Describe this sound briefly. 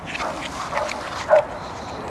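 A dog barking repeatedly in short separate barks, about six in all.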